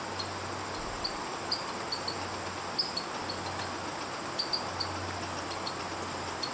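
Outdoor ambience: a steady, high-pitched insect trill over an even hiss, with short, faint high chirps scattered throughout.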